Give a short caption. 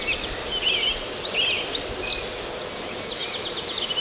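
Songbirds chirping and singing, many short calls and trills overlapping, over a steady background hiss.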